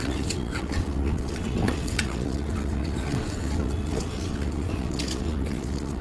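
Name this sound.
eating sounds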